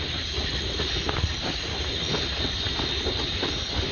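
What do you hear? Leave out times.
A steady, high-pitched chorus of night insects, with scattered light clicks and rustles of footsteps through grass and brush.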